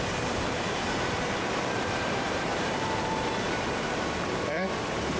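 Heavy sea surf breaking and washing over rocks below the cliffs, a steady loud rushing noise. About four and a half seconds in, a short rising cry sounds over it.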